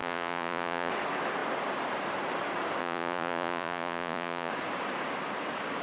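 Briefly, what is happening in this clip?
Steady, even din of distant city traffic heard from a hilltop, a constant hiss-like wash with no single vehicle standing out.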